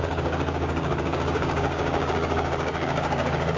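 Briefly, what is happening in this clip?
Light two-bladed helicopter running close by, its rotor and engine making a steady, loud sound.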